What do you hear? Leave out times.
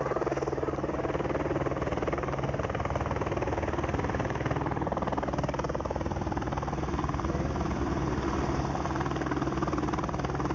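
Police helicopter running close by: a steady rotor beat under a constant engine drone, unchanged throughout.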